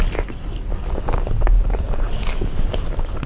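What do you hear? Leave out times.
Close-miked eating sounds of a person biting and chewing soft desserts and cream cake, with many small mouth clicks from the lips and tongue throughout.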